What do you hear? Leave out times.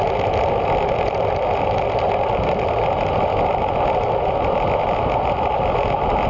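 Loud, steady wind rush over a bicycle-mounted camera's microphone on a fast descent at over 30 mph.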